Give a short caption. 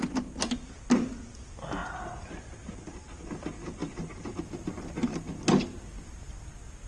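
Rapid metallic clicking of a ratcheting wrench turning a bolt at an aircraft wheel pant's mounting bracket.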